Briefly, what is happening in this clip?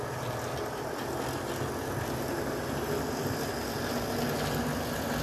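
Model freight train running along the layout track: a steady rumble of the locomotive and cars rolling on the rails.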